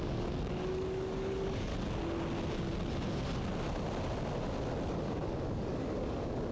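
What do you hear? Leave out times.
Heavy wind rush on the microphone while riding a Honda CBR600 sport bike at speed.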